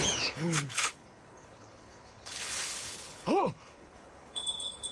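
A hunting rifle fires with a sudden loud bang, followed at once by a short gliding squawk-like cry. About three and a half seconds in comes a brief loud yelp, and near the end a high ringing tone with light ticks.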